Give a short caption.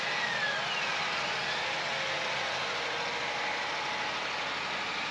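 John Deere track tractor running steadily as it pulls a planter across the field, an engine hum with a steady high whine over it.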